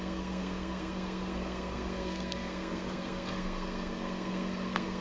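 Room tone: a steady low electrical hum with faint hiss, and three faint soft clicks.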